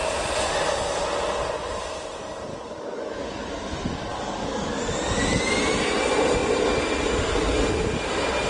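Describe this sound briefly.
Jet airliner engines running loud and close, a dense roar with steady whining tones.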